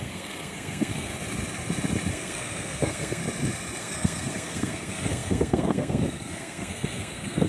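Water rushing down a concrete channel, a steady hiss, with wind buffeting the microphone in uneven gusts.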